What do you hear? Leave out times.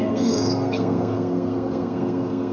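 Male Eurasian blackbird singing.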